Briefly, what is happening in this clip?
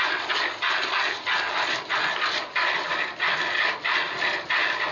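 Hand milking of a cow into a plastic bucket.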